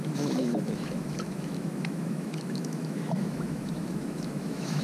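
Water lapping around a kayak, with a few faint clicks and small splashes as a small hooked fish is handled at the surface.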